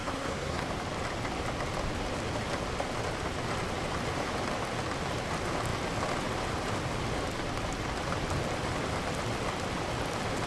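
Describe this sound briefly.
Steady rain falling, an added rain sound track.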